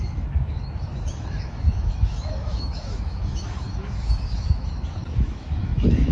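Small birds chirping in short, repeated calls over a steady low outdoor rumble. Near the end a louder noise rises, with a faint steady whine, as a radio-controlled model airplane flies past.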